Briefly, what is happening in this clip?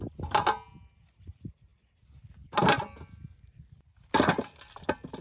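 Giant swamp taro corms tumbling out of a woven bamboo basket into a metal basin.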